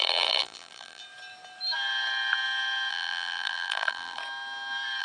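Diesel locomotive air horn, an EMD GP10's, sounding one long, steady multi-note chord for about three and a half seconds, starting about two seconds in. At the very start, a brief loud burst of two-way radio chatter cuts off in the first second.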